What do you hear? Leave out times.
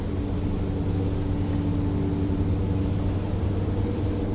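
Mitsubishi Fuso heavy truck's diesel engine running steadily under way, a constant drone with a slight shift in pitch, over a continuous hiss of tyres on a wet road.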